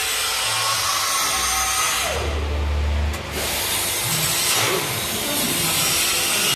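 Workshop noise: loud, steady hissing and whirring of power tools running, with a low hum swelling for about a second in the middle. It cuts off suddenly near the end.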